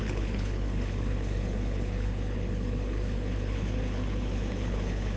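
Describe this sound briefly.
New Holland mini excavator's diesel engine running steadily under hydraulic load while the bucket digs mud and sticks out of a beaver dam. A few brief knocks and cracks come through over it.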